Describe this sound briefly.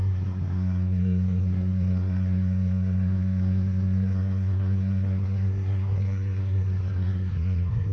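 Motorcycle engine running steadily at an even pitch.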